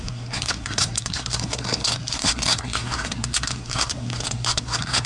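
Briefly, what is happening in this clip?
Foil blind-bag packet crinkling and crackling in a dense run as it is cut open with scissors and pulled apart.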